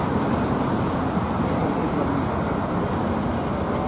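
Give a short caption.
Steady street traffic noise, an even wash of passing cars with no single event standing out.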